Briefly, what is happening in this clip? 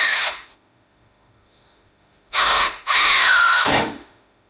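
Cordless drill driving screws through OSB sheathing into a 2x4 frame.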